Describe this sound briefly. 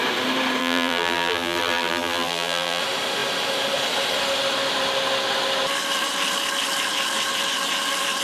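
Electric blender blending muskmelon pieces into juice.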